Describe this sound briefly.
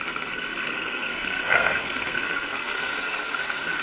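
Scuba regulator breathing heard underwater: a steady low hiss.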